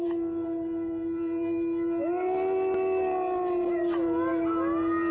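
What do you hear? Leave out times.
Dogs howling.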